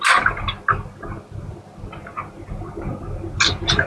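A few faint plastic clicks and taps as a small cable connector is pushed into the back of an all-in-one water cooler's pump head: one about a third of a second in, a softer one near one second, and two more near the end. The connector does not click home firmly.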